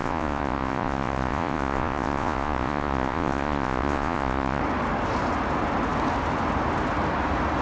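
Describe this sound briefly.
Steady engine and road noise from a vehicle driving through a road tunnel, slowly growing a little louder.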